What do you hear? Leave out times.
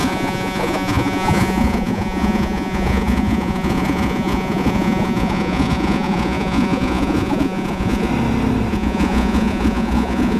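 A 2008 Freightliner M2112 dump truck's 12.8-litre six-cylinder diesel idling.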